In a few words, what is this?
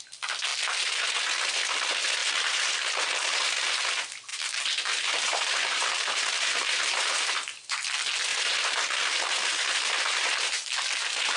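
fountain jet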